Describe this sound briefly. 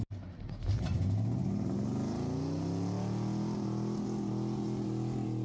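Ford F-150 pickup's engine revving in several surges while driving off-road, its pitch rising with each push of the throttle and settling between them.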